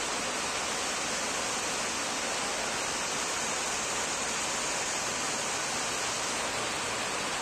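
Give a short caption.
Aquarium water and aeration: a steady rushing, bubbling hiss of water and air bubbles in the tank, unchanging throughout.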